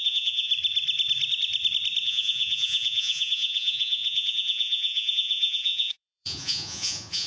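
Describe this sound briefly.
Lovebird's long ngekek.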